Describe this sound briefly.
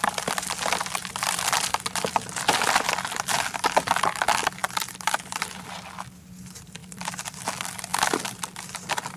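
Soft, dry red dirt chunks crushed and crumbled by hand in a plastic tub: a gritty crackling and rustle as they break and the powder sifts through the fingers.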